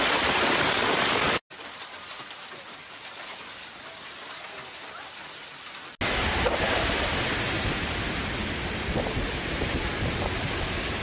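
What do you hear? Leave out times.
Heavy rain and hail pouring down in a thunderstorm, heard as a steady hiss across several clips cut together.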